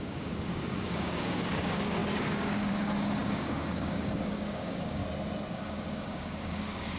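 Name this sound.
diesel train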